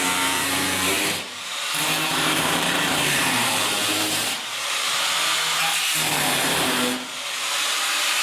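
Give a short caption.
A few short scraping strokes.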